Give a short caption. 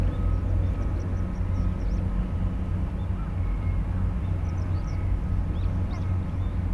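Seaside ambience: a steady low rumble with many faint, short bird chirps scattered throughout.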